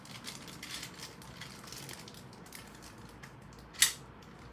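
Toy-train packaging being handled and pried at by hand: a scatter of small crinkles and clicks, with one sharp snap about four seconds in.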